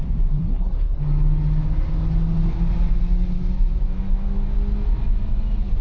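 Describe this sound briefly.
A BMW's engine and road noise heard from inside its cabin while it is driven hard on a race track. The engine note rises and falls with throttle and gear changes over a constant heavy low rumble from tyres and wind.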